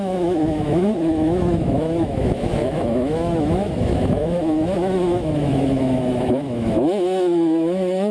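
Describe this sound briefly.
1992 Honda CR125's single-cylinder two-stroke engine under hard riding, revving up and falling back over and over as the throttle is worked and the gears are changed, with a few sudden drops in pitch.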